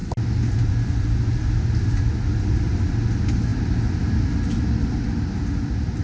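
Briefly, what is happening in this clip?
Steady low rumble of city background noise.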